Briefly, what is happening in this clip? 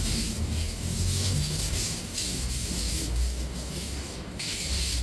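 Rustling, rubbing noise over an uneven low rumble.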